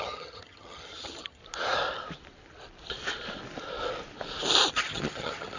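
A person breathing heavily close to the microphone while walking uphill over rough ground, a breath every second or two, the loudest about four and a half seconds in.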